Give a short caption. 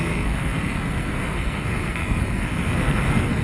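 Steady wind buffeting the microphone high on a parasail: a continuous low rumble with an even hiss over it.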